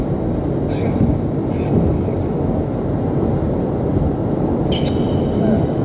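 Necrophonic spirit-box app playing through car speakers: a steady rush of white noise with echo and reverb, broken by a few short, chopped voice-like fragments.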